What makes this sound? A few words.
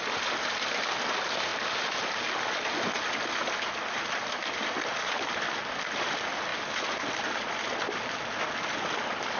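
water gushing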